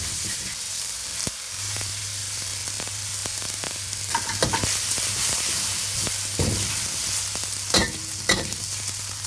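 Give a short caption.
Minced pork and garlic sizzling in a hot wok as a metal spatula stirs them, with frequent sharp scrapes and clacks of the spatula against the pan over a steady hiss of frying.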